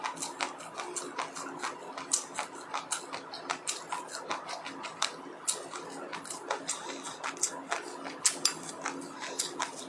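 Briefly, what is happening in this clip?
Close-up chewing of sesame seeds and passionfruit.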